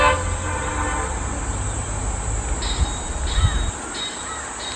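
A distant train horn ends a short blast right at the start, its sound trailing off over about a second above a low rumble. Later, birds chirp with several short high calls.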